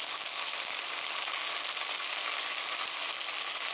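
Chopped peppers, cabbage and potato sizzling steadily as they fry in oil in an enamel pot, with faint clicks from a slotted spoon stirring them.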